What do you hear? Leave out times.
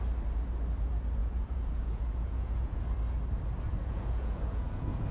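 Tour bus engine and road noise, a steady low rumble heard from the bus's open top deck.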